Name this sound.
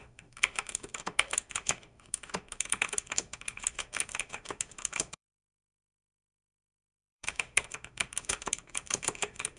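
clicking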